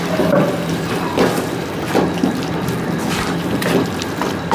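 Wooden spatula stirring and scraping a thick beef masala in a nonstick pan, a scrape or knock about once a second, over a steady sizzle of frying.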